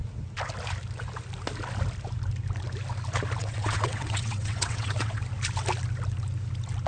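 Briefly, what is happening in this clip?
A hooked white bass splashing and thrashing at the water's surface as it is reeled in toward the bank, with irregular splashes and clicks over a steady low hum.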